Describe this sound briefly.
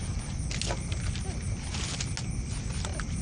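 Night insects chirping steadily over a low rumble, with a few sharp clicks and knocks as a landed blue catfish is picked up and handled on the bank.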